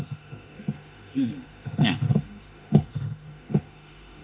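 Short, broken fragments of a voice over a video-call audio line, with a few brief clicks, over a steady electrical hum.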